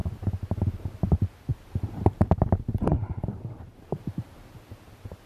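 Handling noise from unhooking a bass: irregular clicks and knocks over a low rumble that comes and goes, dying away near the end.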